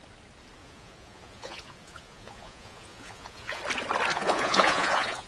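Muddy water sloshing and splashing as a plastic bucket is heaved and tipped in shallow pond mud, one loud burst of under two seconds about three and a half seconds in, with a few faint small splashes before it.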